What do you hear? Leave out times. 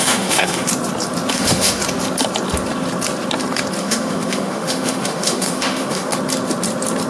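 Guinea pigs chewing hay and vegetables: a rapid, fine crunching and nibbling over a low steady hum.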